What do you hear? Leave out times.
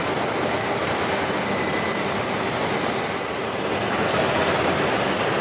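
Steady machinery noise from a robotic car-body assembly line, with a faint steady high whine.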